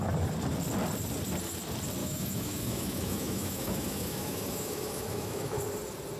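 Wheel-loader snowplough working past at close range: its diesel engine running under load while the front blade pushes snow along the road. The sound fades near the end as it moves away.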